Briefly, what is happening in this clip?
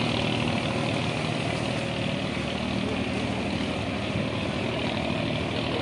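Fishing boat's engine running steadily: an even low drone with a hiss above it.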